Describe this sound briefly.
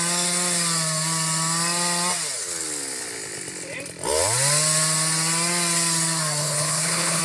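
Two-stroke chainsaw at full throttle cutting through a mù u (Alexandrian laurel) trunk.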